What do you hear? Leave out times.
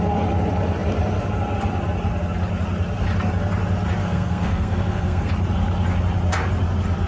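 Steady hum of wastewater clarifier machinery with a hiss of moving water.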